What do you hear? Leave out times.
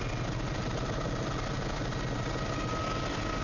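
Helicopter in flight, heard from inside the cabin: a steady loud rumble of rotor and engine with thin high whining tones over it.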